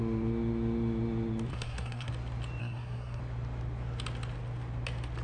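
Scattered clicks of computer keyboard keys being pressed while a manual page is scrolled in a terminal, over a steady low hum. Early on a man hums a short "mmm" for about a second and a half.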